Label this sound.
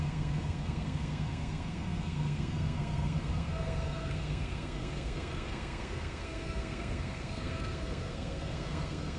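machinery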